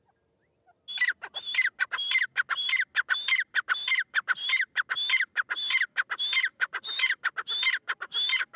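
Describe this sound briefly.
Female grey francolin calling.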